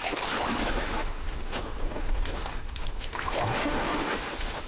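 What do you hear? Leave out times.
Kayak paddling: paddle blades dipping and splashing in the water, with trickling and lapping around the hull and a low rumble underneath.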